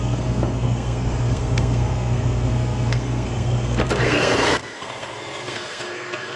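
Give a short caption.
Electric hand mixer running steadily with its beaters in thick cake batter in a stainless-steel bowl, with a few light clicks along the way.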